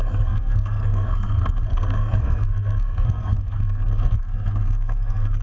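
Mountain bike rolling fast over a dirt trail, heard from a camera mounted low on the bike near the wheel: a loud, steady low rumble of tyre and frame vibration, with scattered knocks from bumps.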